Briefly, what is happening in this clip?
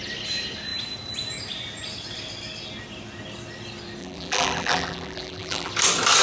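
Outdoor ambience with small birds chirping in quick repeated notes over a steady background hum.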